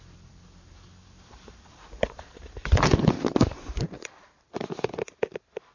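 Loud close-up scuffling and knocking for about two seconds, starting about two seconds in, then a quick cluster of sharp clicks and taps a second later.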